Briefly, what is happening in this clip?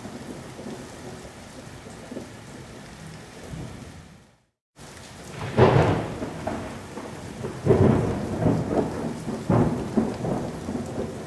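Thunderstorm sound: sharp claps of thunder and rolling rumble over steady rain.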